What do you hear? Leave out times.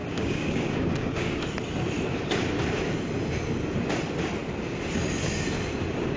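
R142 subway car running at speed, heard from inside the car: a steady low rumble of wheels on the rails with scattered sharp clicks as the wheels pass rail joints.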